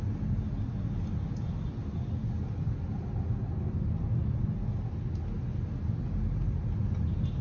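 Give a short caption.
Steady low rumble of engine and road noise inside the cabin of a moving car.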